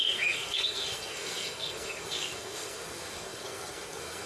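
Small songbirds chirping outdoors: a run of short, high, downward-sliding chirps, busiest in the first second and a half and then fainter and sparser, over a faint steady outdoor hiss.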